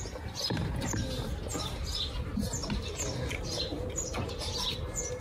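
Small birds chirping over and over, with two sharp clicks about a second in.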